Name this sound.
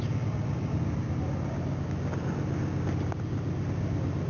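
locomotive horn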